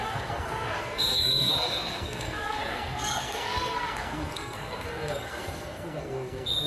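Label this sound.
referee whistle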